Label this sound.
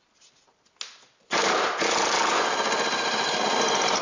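power wrench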